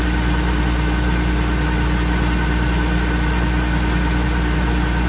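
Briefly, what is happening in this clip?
Kubota DC-105X combine harvester's diesel engine running steadily while it unloads rice grain through its auger, an even drone with steady tones that does not change.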